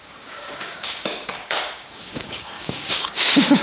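A few soft, breathy exhales after a strenuous set of leg exercise, then a burst of laughter near the end.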